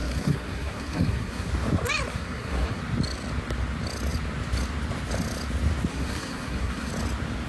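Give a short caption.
Black-and-white domestic cat purring steadily, held close.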